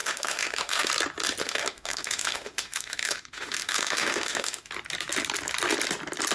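Plastic wrappers of individually packed bánh pía (Hopia) cakes crinkling as they are handled and shuffled on a plate: a dense, irregular run of crackles with a brief lull about halfway through.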